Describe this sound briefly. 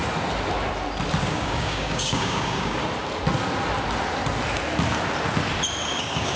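Volleyballs being hit and bouncing on the court during a team warm-up, a steady scatter of sharp irregular ball thuds with players' voices underneath and a few short high squeaks.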